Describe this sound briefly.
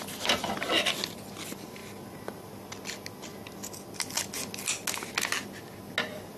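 Scissors snipping open a clear plastic package, with the plastic crinkling and rustling as it is handled and the blue USB LED light is pulled out. The sounds come in several bursts of crackles and sharp clicks.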